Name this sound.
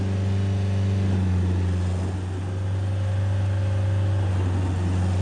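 skid steer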